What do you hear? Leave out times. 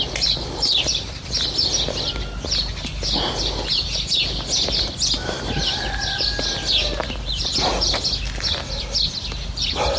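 Small birds chirping continuously in many short, high notes, with a few longer, lower calls now and then.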